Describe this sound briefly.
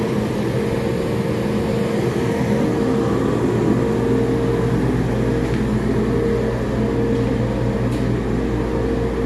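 2017 Volvo D13M inline-six diesel engine, a used 425 hp unit that the seller rates as running excellent, idling steadily on a test stand.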